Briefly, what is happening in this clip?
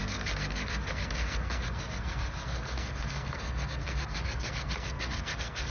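Bristle shoe brush buffing a waxed black leather shoe: rapid, continuous back-and-forth brushing strokes that bring the polish up to a mirror shine.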